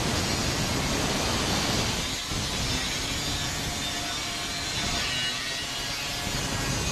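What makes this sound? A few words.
angle grinder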